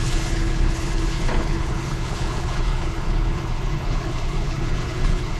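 Steady low rumble and constant hum of indoor machinery, with one faint click a little over a second in.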